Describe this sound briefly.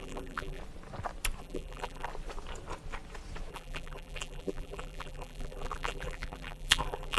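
Close-miked chewing of spicy pork-bone soup, with short sharp clicks and crunches scattered throughout.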